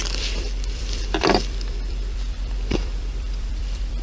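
Knife and hands working on a possum carcass on a board: quiet cutting and pulling at tough skin and meat, with one sharp knock about one and a half seconds in and a fainter one about three seconds in.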